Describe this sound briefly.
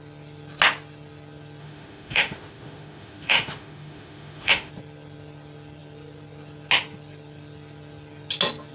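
Kitchen knife cutting through raw peeled taro and striking a wooden cutting board.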